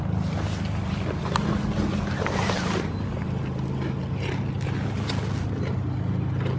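A goat crunching animal crackers off the ground right by the microphone, short crisp crunches scattered through, over a steady low hum.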